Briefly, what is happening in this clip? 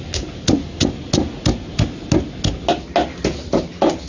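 Stone pestle pounding a spice paste in a stone mortar.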